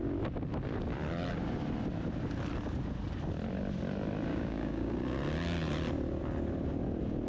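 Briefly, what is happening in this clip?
Dirt bike engine ridden hard, revving up and falling back again and again through the corners and straights, heard up close from a helmet-mounted camera.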